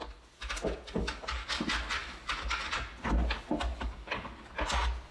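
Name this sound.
cordless drill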